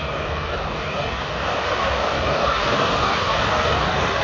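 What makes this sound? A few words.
airplane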